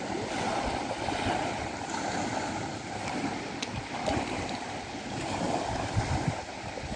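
Small sea waves washing steadily onto the beach, with wind gusting on the microphone.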